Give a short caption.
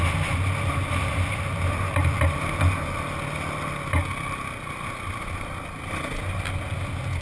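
Honda CRF four-stroke single-cylinder dirt bike engine running at part throttle, with wind noise, heard from the rider's helmet.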